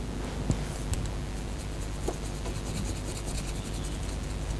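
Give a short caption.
Paintbrush bristles stroking and dabbing oil paint over a model locomotive's body.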